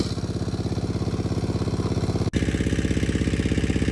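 Small engine of a water pump, pumping water out of the pond, running steadily with an even, fast chugging beat. The sound briefly cuts out just past halfway.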